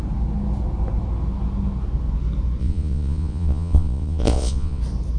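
Low steady background hum, with two sharp taps about half a second apart near the end, fingertips tapping on a smartphone screen.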